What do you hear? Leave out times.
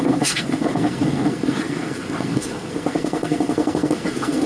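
Pencil sketching on paper.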